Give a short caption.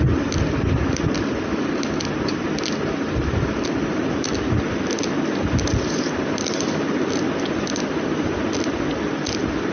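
Raw basmati rice grains being crunched and chewed close to the microphone.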